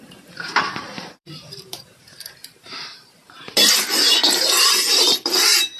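Steel spatula scraping and clinking against a metal kadhai, loudest for about two seconds midway. Before that, faint splashing of raw chicken pieces being rinsed by hand in a steel bowl of water.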